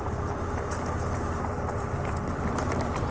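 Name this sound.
wild turkey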